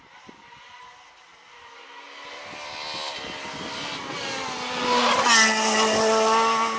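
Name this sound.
rally car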